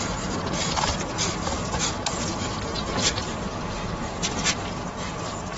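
Gloved hands pressing and patting raw minced meat into a loaf on a wooden board: faint, scattered soft pats and ticks.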